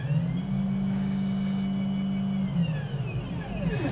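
Stepper motors of a CNC gantry whining as the thread-feeding head travels over the nail board. The pitch rises as the machine speeds up, holds steady for about two seconds, then falls as it slows, with another short move near the end.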